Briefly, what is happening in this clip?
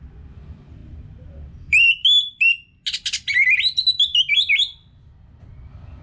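Orange-headed thrush singing.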